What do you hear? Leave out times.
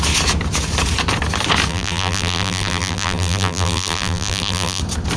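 Rustling and crackling close to the microphone.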